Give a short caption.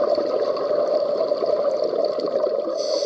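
Scuba diver breathing through a regulator underwater.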